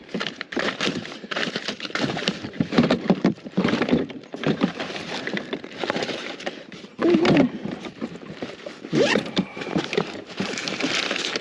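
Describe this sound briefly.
Close, irregular crinkling and rustling with scattered clicks and cracks: fishing hooks and tackle being handled.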